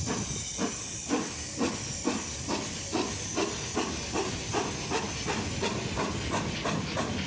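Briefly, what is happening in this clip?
ČSD class 556.0 'Štokr' steam locomotive pulling away with its train.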